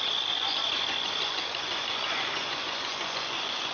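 Boat engine running steadily, with a steady high whine over the engine noise.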